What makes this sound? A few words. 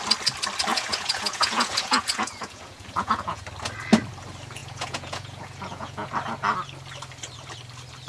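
duck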